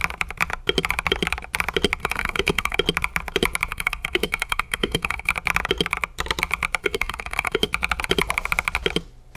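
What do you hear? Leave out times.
Rapid continuous typing on an Epomaker EP75 mechanical keyboard with Epomaker Flamingo linear switches, a stainless steel plate and ESA PBT doubleshot keycaps. The keystrokes run densely, broken by three brief pauses.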